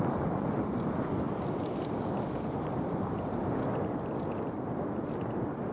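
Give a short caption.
Loud, steady rush of wind on the microphone and road noise from an electric bicycle ridden at speed.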